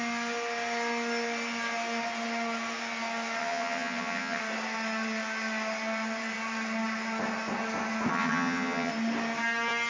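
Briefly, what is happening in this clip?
Corded electric hand sander running against drywall joint compound: a steady motor whine that holds one pitch.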